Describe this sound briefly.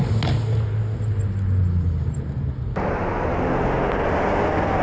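A car engine accelerating away.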